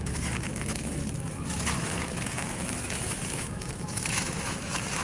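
Dry sandy clay lump being crushed and crumbled by hand: a dense, continuous gritty crackle of grains breaking, with crumbs and dust trickling onto a heap of loose crumbled clay.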